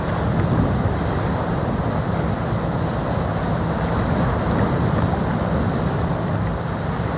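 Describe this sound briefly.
Steady wind noise on the microphone over water washing at a shoreline.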